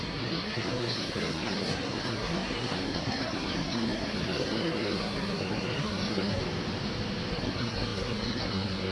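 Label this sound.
machine hum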